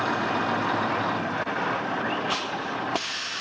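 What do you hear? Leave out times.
Hough Pay Loader wheel loader engine running steadily.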